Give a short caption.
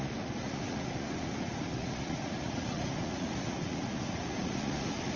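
Steady rush of surf breaking and washing on the shore, mixed with wind on the microphone.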